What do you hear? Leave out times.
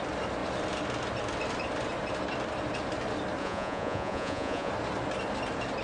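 Diesel locomotive running steadily as the train rolls along the track, heard from the cab, with the wheels clicking over rail joints.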